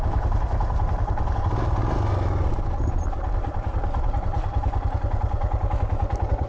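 Royal Enfield Himalayan's single-cylinder engine running steadily as the motorcycle picks its way at low speed over wet mud and rock, with a brief swell about two seconds in.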